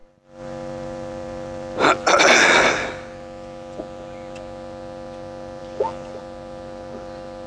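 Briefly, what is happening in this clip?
Steady electrical hum from the sound system.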